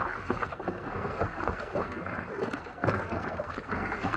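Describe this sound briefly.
Kayak being paddled: paddle blades dipping and water splashing and lapping at the hull, with a constant rush of wind on the microphone and frequent small irregular knocks.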